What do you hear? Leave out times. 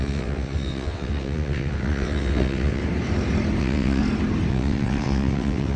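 Steady low rumble of street traffic, mixed with wind buffeting the microphone.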